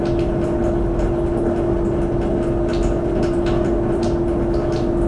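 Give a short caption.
Steady hum at a fixed pitch from an appliance or machine in the room, with faint, scattered small clicks throughout.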